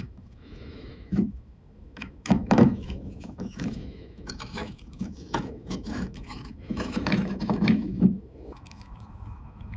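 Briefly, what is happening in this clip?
Hand-tool work on a workbench: a screwdriver's metal tip scraping, pressing and tapping on small pieces of sheet metal and a plastic cap, with scattered clicks and knocks.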